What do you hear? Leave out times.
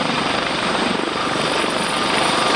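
U.S. Coast Guard MH-65 Dolphin helicopter landing: rotor running and turbines whining steadily as it hovers low in its own dust and settles onto the ground.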